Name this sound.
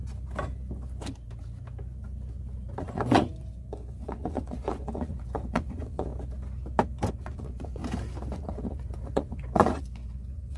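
plastic parts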